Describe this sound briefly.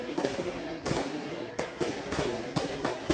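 Box-fired (a cassette) fireworks display: a dense, unbroken volley of rapid bangs and crackles from shells bursting.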